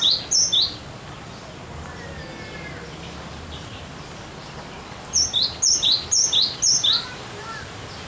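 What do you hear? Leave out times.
Cinereous tit (glatik batu) singing.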